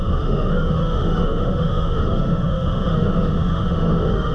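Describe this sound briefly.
Eliminator 31 XO Speedster powerboat running at high speed: a steady, loud engine drone mixed with the rush of wind and water.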